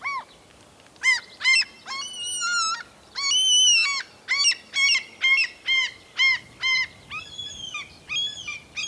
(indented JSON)
{
  "title": "gulls near boat harbour in Puise, Estonia",
  "description": "Gulls, wind, skylark, Estonia, Matsalu, Puise",
  "latitude": "58.77",
  "longitude": "23.45",
  "altitude": "3",
  "timezone": "Europe/Tallinn"
}